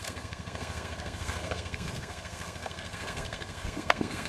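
Honda 4x4 ATV engine running steadily at idle, an even low pulse. Two sharp knocks sound over it, the louder one about four seconds in.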